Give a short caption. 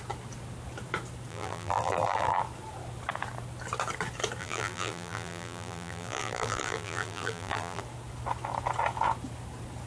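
Raccoon kits eating food off a concrete patio: scattered crunching and chewing with short clicks.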